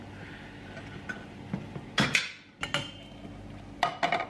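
Several sharp metallic clanks and knocks as a tin of black beans is emptied into a stainless steel saucepan, the tin knocking against the pan. The loudest come about two seconds in, with more near the end.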